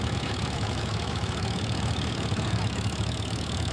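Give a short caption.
Vintage McCormick-Deering Farmall tractor's four-cylinder engine running steadily near idle as the tractor drives slowly past close by.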